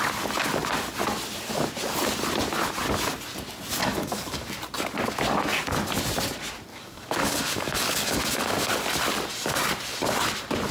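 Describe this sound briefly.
Gloved hands handling and wiping a reusable shopping bag: its stiff sides rustle and rub in quick, irregular strokes, with a few louder crinkles and knocks as the bag is turned about.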